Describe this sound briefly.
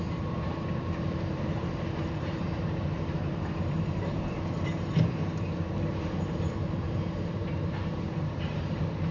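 Steady low drone of a large engine running, with a constant hum over it.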